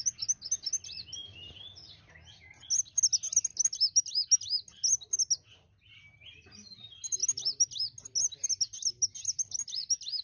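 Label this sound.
sunbird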